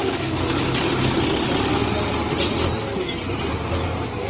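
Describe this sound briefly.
Farm tractor's diesel engine running steadily as it works a front-end loader, scooping sand and lifting it into a trailer; the engine note shifts a little with the load.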